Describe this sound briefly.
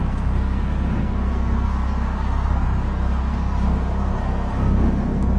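Boat engine running steadily under way, a constant low drone.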